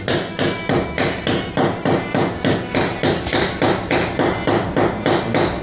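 Hammer striking in a steady, rapid rhythm, about two and a half blows a second.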